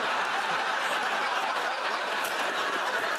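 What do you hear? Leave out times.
Studio audience laughing, a loud, steady wave of many people's laughter that holds throughout.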